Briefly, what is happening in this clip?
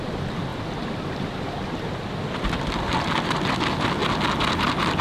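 A river flowing steadily.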